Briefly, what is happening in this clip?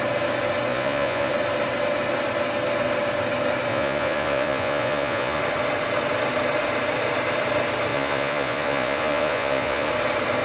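Metal lathe running with its chuck spinning freely, not yet cutting: a steady machine hum with one prominent steady tone.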